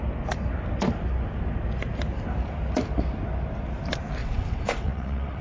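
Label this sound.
paint thickness gauge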